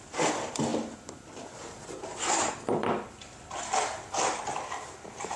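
Hand handling of a CNG mixer fitting and the plastic air intake tube: a series of short scrapes and rustles, with two sharp clicks a little over two and a half seconds in.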